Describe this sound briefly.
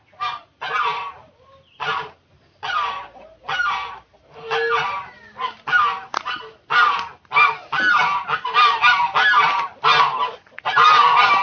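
Flock of domestic geese honking: many short calls in quick succession with brief gaps.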